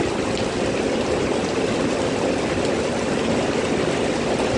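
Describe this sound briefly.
Heavy tropical rain falling steadily on foliage and ground, a dense even hiss.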